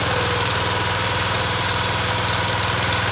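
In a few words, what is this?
petrol engine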